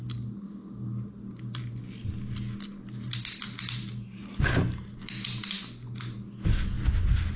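Sharp clicks and light clatter from a spring-loaded cylinder hone and tools being handled while the hone's stones are oiled, over a steady low hum. A heavier rubbing rumble comes in for the last second or so.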